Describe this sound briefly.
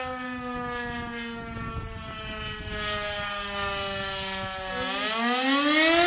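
Fire station siren sounding the call-out alarm for volunteer firefighters.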